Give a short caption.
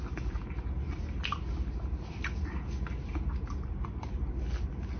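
Close-miked chewing of a toasted everything bagel with lox and cream cheese.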